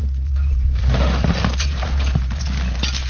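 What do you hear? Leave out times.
Steel beaver-trap hardware clinking and rattling as it is handled and set, in repeated bursts of sharp metallic clinks.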